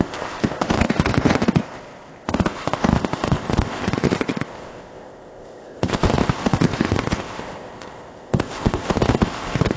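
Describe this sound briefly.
Kill Shot 500-gram firework cake firing a rapid series of sharp shots and aerial breaks.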